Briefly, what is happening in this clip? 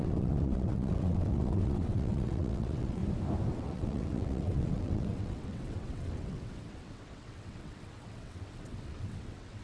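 A thunderclap over steady rain.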